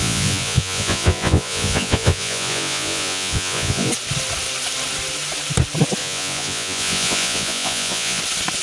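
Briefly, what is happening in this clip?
Diced pork belly sizzling steadily as it browns in a frying pan, with a wooden spoon stirring it and knocking sharply against the pan many times.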